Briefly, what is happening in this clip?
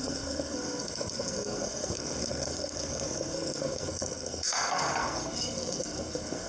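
Crepe frying in a pan on a gas stove: a soft steady sizzle with scattered light clicks and clinks of a spoon and spatula against the pan.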